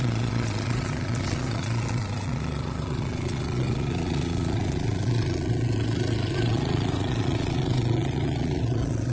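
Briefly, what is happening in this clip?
A heavy engine runs steadily at one speed for most of the time.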